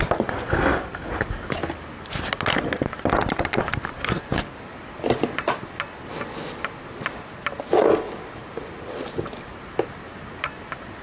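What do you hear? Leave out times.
Hard clear plastic retail packaging being handled and turned in the hands, making irregular clicks, taps and rustles.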